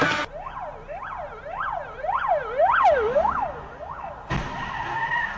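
Ambulance siren wailing in quick rising-and-falling cycles, about two a second. About four seconds in comes a sudden thump with a burst of noise, and after it a tone slides slowly down in pitch.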